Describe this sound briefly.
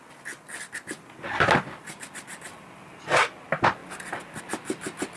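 Scraping and rubbing at old packed dirt on the underside of a small antique lathe's cross slide, in runs of quick scratchy strokes. Several sharp knocks of the metal part against the wooden workbench come through it.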